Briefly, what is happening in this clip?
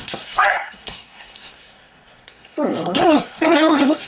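Pit bull and chihuahua play-fighting, growling and barking in two spells.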